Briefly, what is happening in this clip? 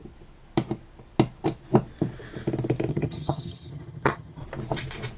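Screwdriver working screws out of a lever lock's metal case, with scattered irregular clicks, scrapes and small metallic knocks as the lock parts are handled on a desk.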